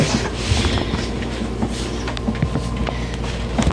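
Low steady hum of a quiet room with a few faint, scattered ticks and clicks.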